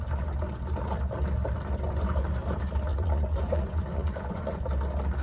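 Cooling unit of a 2020 Dometic RV absorption refrigerator gurgling: faint, irregular liquid bubbling over a steady low hum. The unit has a problem and is to be replaced.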